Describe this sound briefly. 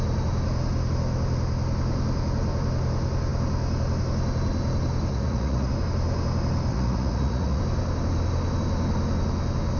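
Cessna 172's engine and propeller droning steadily in the cabin on final approach.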